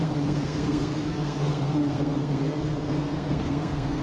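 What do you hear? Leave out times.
A swarm of bees buzzing around a wild honeycomb as it is cut, a steady low drone.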